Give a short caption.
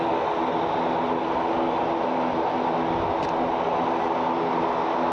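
Helicopter turbine engine running steadily on the ground: a loud, steady whine over a hum.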